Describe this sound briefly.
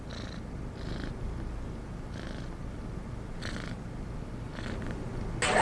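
A domestic cat purring close up.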